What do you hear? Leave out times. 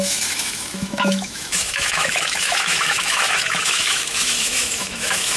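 Water splashing and sloshing in a large steel pot as a whole skinned goat carcass is rubbed and washed by hand.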